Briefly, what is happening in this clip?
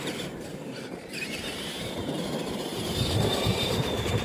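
Electric RC monster trucks of the Tamiya Clod Buster type racing on dirt: a high motor and gear whine that rises and falls as they accelerate, with a few knocks from the trucks hitting ramps. It is loudest.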